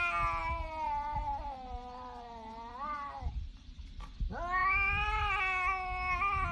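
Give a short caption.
Tabby cat yowling in long, drawn-out caterwauls.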